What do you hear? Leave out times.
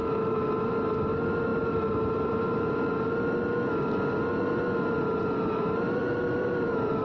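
FPV cinewhoop quadcopter's motors and ducted propellers whining steadily in flight, heard from the camera on board.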